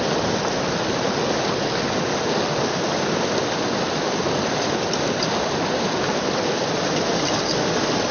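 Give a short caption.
River water rushing and churning white over rocks at the bank: a steady, unbroken rush.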